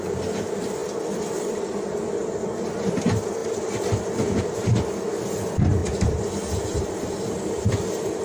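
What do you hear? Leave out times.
Honeybee colony humming steadily in an opened wooden hive. A few sharp knocks and clicks come from the metal hive tool against the wooden frames.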